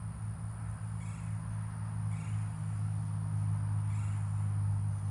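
A steady low engine hum that grows a little louder partway through, over a constant high insect drone, with a few faint chirps.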